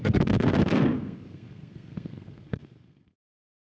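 Thompson submachine gun (Tommy gun) firing a short burst of about ten rapid shots in under a second. A single sharp crack follows about two seconds later, and the sound cuts off suddenly soon after.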